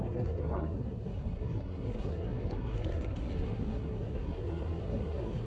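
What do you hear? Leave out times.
Steady road traffic noise.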